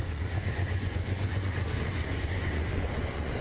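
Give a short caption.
Amtrak GE Genesis P32AC-DM diesel locomotive running under power with a steady low engine drone as it approaches.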